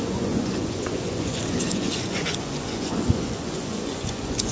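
Split pieces of a wooden log being handled and fitted back together: faint, scattered wooden clicks and light knocks.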